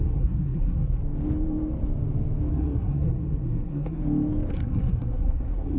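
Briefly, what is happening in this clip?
Honda Civic Type R FN2's K20 four-cylinder engine under load on track, heard from inside the cabin.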